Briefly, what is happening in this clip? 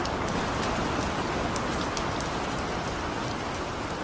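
Steady rain falling, with scattered sharper drop taps; the rain gradually eases and grows quieter.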